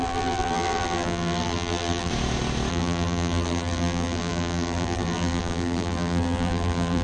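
Motors and propellers of a twin-rotor VTOL RC plane running steadily as it lifts off vertically and climbs away. The pitch steps down about one and a half seconds in, and the sound cuts off suddenly near the end.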